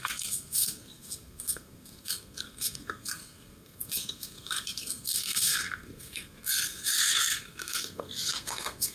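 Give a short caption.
A sheet of origami paper rustling and crinkling in the hands as it is folded and creased, in many short, irregular rustles.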